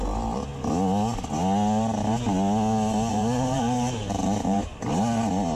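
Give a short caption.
TM EN 144 two-stroke enduro motorcycle engine revving hard, its pitch rising and falling quickly as the throttle is worked.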